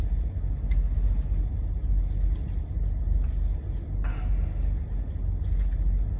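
Scattered light clicks and taps of a hex driver and small plastic RC truck suspension parts being handled, with a slightly fuller knock about four seconds in. Under them runs a steady low hum.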